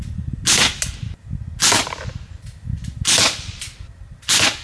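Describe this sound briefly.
Sig Sauer MPX .177 semi-automatic pellet rifle, running on high-pressure air, firing a long string of shots.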